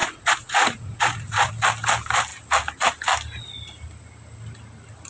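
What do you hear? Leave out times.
Large knife cutting into a banana tree's soft, fibrous trunk.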